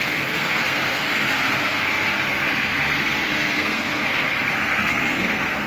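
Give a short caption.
Model electric trains running on a model railway layout: a steady whirring rattle of small locomotive motors and wheels on the track.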